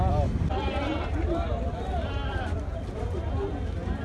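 Goats bleating, with one long wavering bleat about a second in, over the chatter of people around them.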